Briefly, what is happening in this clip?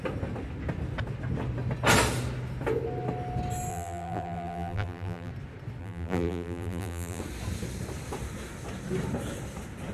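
Freight cars of a long freight train rolling past close by: steady rumble and rail noise.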